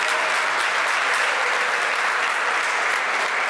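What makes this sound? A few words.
crowd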